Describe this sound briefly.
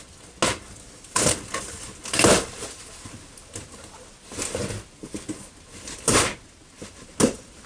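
A cardboard box being torn open by hand.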